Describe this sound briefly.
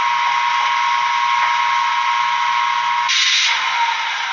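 A model British Rail Class 25 diesel's DCC sound decoder playing through two EM1 speaker drivers: the diesel engine sound idles steadily.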